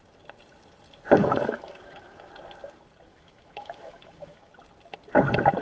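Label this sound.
water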